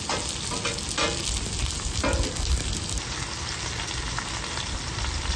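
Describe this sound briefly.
A metal spatula scraping and tossing green beans on a hot flat-top griddle, with many sharp scrapes and clacks, over a steady sizzle of food frying in oil.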